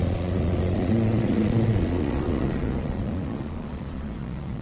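Distant engine with a low steady hum under outdoor noise, slowly fading.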